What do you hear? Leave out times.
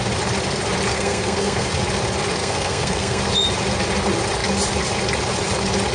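Heavy rain falling steadily in a summer storm, an even hiss of downpour on grass and trees.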